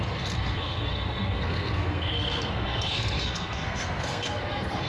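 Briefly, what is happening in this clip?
Steady low rumble, with faint bird chirps and a few light scratches as fingers press sandy potting soil around a small cactus.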